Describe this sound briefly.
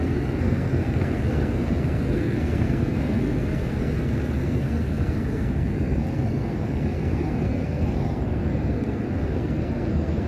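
Steady wind rumbling on the microphone over the wash of small sea waves at the shore.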